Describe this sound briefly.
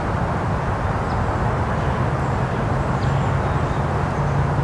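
Steady outdoor background hiss with a low hum underneath and a few faint ticks.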